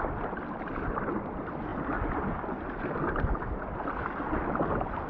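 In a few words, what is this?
water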